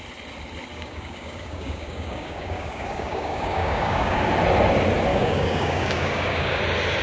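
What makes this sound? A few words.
truck engine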